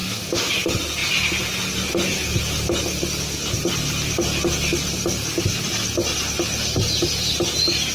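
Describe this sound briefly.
Marker writing on a whiteboard.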